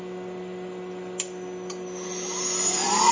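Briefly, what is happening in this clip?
Tormach 1100 mill's spindle motor starting under its variable-frequency drive.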